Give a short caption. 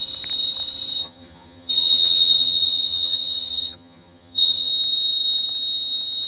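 CNC lathe rough turning a metal bar in a G71 canned cycle.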